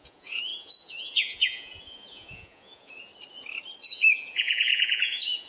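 A songbird singing varied phrases of high chirps and whistled sweeps, with a quick trill of rapidly repeated notes near the end.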